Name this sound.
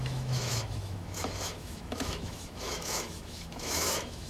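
camera push cable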